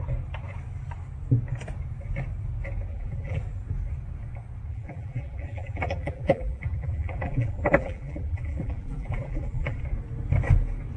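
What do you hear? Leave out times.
Small clicks, taps and handling noise of hands plugging a thermistor's wire connector back into its socket and pressing the taped wires into the plastic inner wall of a wine cooler.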